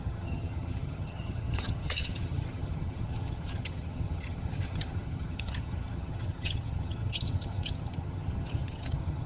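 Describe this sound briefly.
Shells of boiled balut (fertilized eggs) being cracked and picked off by hand, giving irregular small crackles and clicks, over a steady low rumble.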